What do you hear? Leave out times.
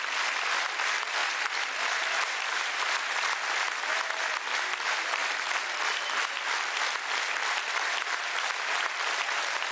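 Large concert audience applauding steadily, a dense, unbroken clapping.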